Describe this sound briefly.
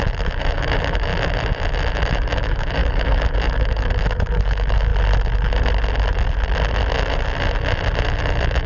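Minibike's small engine running steadily while riding, its pitch wavering a little as the throttle varies, with heavy wind rumble on the bike-mounted camera's microphone.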